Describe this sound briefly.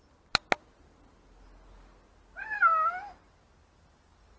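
Domestic cat meowing.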